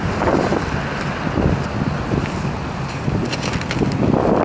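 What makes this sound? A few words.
street ambience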